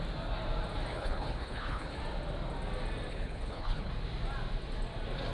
Magong City, Penghu County - in the fish market
in the fish market
Magong City, Penghu County, Taiwan